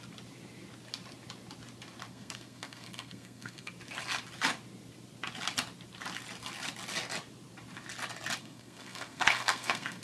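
Gift wrapping paper being torn and crinkled by hand as a small present is unwrapped, in short, scattered bursts of rustling and tearing, with a few louder ones in the second half.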